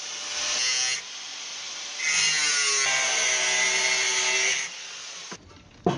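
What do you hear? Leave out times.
Grinder grinding the edges of a welded sheet-steel box, loud in two long stretches with a whine that dips in pitch as it bites.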